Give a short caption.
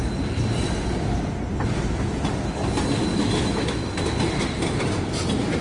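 Norfolk Southern freight train rolling past close by, its wheel flanges squealing high against the rail over a steady rumble of wheels and clicking over rail joints.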